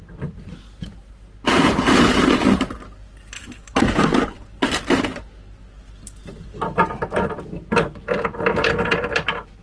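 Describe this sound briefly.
Pieces of lava rock clattering, knocking and scraping against each other and the cork bark as they are handled and wedged into a glass tank. The knocks and clicks come irregularly.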